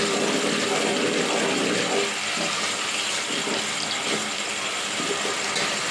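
Water boiling in a pot of fried onions on a gas stove, a steady bubbling hiss. A single sharp click about five and a half seconds in.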